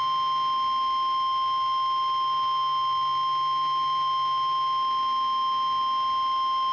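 NOAA Weather Radio 1050 Hz warning alarm tone: one loud, steady high-pitched tone held unbroken, sounded as part of an Emergency Alert System Required Weekly Test.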